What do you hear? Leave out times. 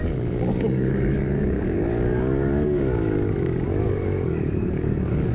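Pit bike engine heard from on the bike, revving hard with its pitch climbing and dropping again and again as the rider accelerates, shifts and slows for the turns.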